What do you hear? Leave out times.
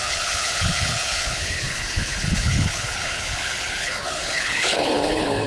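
Huajun W606-16 Volcano mini drone's motors whining steadily while it sits on the ground.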